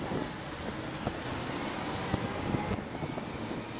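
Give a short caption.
City bus engine and road noise heard from inside the cabin while the bus drives along.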